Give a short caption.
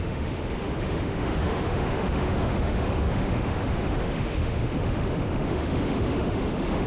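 Wind rushing over a helmet camera's microphone on a moving motorcycle.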